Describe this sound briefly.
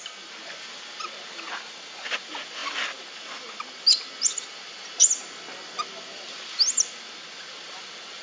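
Long-tailed macaque calls.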